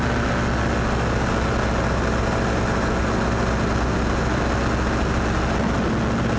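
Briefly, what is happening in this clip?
A small aircraft engine drones steadily at an even pitch over a rush of air.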